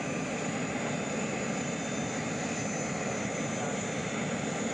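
Steady turbine whine and rush from the Airbus A380's auxiliary power unit running while the aircraft is towed with its main engines shut down, a few thin high tones over an even roar.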